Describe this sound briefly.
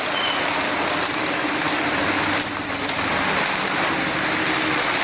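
Steady rumble of road traffic crossing a steel bridge.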